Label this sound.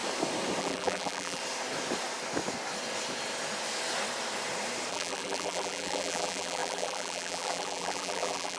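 wind and rain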